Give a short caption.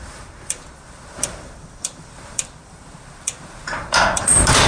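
Garage door moving on its cable-drum and pulley lift system: spells of rolling, rumbling noise full of rapid small clicks from the rollers and ball bearings.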